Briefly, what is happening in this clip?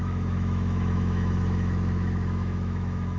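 Kubota diesel engine of a Miller EnPak service unit running steadily.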